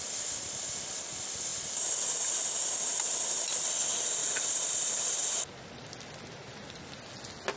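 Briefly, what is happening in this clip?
Pieces of meat frying on a hot griddle pan, sizzling with scattered pops and crackles.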